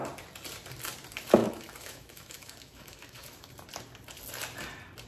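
Snack wrapper and paper crinkling and rustling as a packaged wafer is handled and opened, with scattered small crackles and one sharper, louder crackle about a second in.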